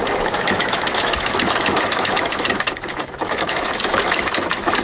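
Electric anchor windlass hauling in all-chain rode: the motor runs while the chain links clatter rapidly over the gypsy and bow roller. The anchor has just been pulled off the bottom and is coming up. The rattle eases briefly about three seconds in.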